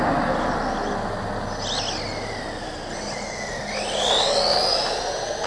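Traffic on a residential street heard from road level: noise of a passing vehicle fades at the start, then swells again as a car passes about four seconds in. Between the two, a high whistle falls and then rises.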